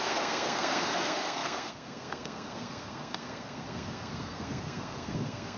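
Steady outdoor rushing noise on a camcorder microphone: a loud hiss that cuts off sharply about two seconds in, followed by a softer, steady rush of splashing fountain water with some wind on the microphone.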